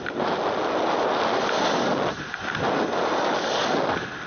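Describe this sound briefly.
Edges scraping and hissing over hard-packed snow at speed, surging and dropping away turn by turn, with wind rushing over the microphone.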